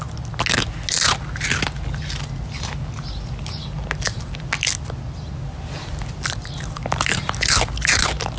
Sound effects > Animals
Dog Chewing Eating ASMR
Elderly dog (chihuahua-poodle/terrier mix) chewing some food, recorded very close up.
pet, animal, dog, eating, asmr, chewing